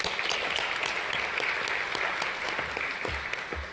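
Audience applauding, with one clapper standing out in an even beat of about four claps a second. The applause fades away near the end.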